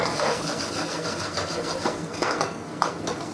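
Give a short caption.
Sliced onion and capsicum stir-frying in hot oil.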